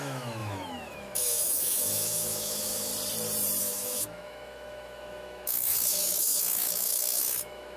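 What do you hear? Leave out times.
Small electric disc sander with a 120-grit sanding disc: a few light clicks as the disc is fitted.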